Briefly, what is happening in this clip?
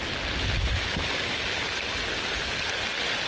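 Steady rain falling, with scattered sharp ticks of individual drops.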